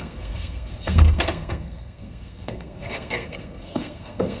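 A door being handled: a click, then a heavy thump about a second in as it closes, followed by a few lighter knocks and clicks.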